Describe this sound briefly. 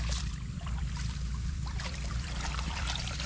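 Water trickling and splashing, with many short, sharp splashes or drips scattered through it, over a steady low rumble.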